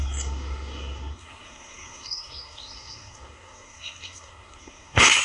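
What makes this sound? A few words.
gunshot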